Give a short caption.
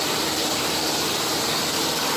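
Steady hiss of a plaster spray gun blowing wet gypsum plaster onto a wall with compressed air, with a steady machine hum underneath.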